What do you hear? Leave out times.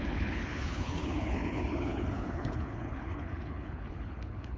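Jet engine rumble of a four-engined Airbus A340 passing overhead and climbing away, fading steadily.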